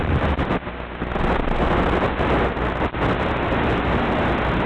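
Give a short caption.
Onboard audio from an E-flite UMX F-27 micro flying wing in flight.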